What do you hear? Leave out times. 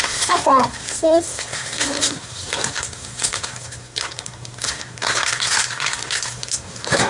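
Plastic candy wrappers crinkling in quick, irregular crackles as a toddler rummages through a wicker basket of wrapped sweets.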